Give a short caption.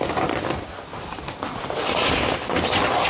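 Nylon windbreaker being handled and shifted.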